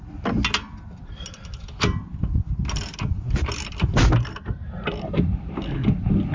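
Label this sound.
ratchet wrench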